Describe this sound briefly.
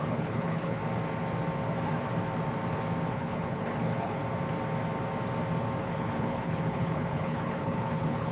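Delta II rocket climbing far off, heard on the ground as a steady, even low rumble, with a faint steady hum over it.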